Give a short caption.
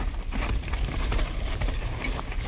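Mountain bike descending a rough dirt downhill trail, heard from the rider's own camera: tyres rolling over dirt and roots, frequent knocks and rattles from the bike's frame and chain, and wind rumbling on the microphone.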